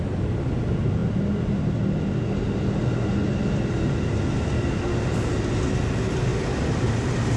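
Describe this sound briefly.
Passenger trains running past at speed.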